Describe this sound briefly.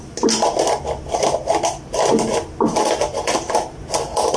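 Shaving brush worked in a bowl to whip up lather.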